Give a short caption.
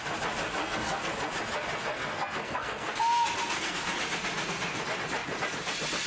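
Steam locomotive chuffing and hissing steam.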